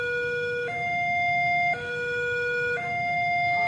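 Railway level-crossing warning alarm sounding an alternating two-tone signal, low then high, each tone held about a second, warning that a train is approaching.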